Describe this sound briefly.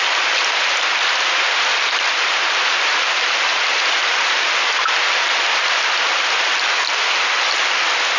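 Steady rush of river water running over rocks.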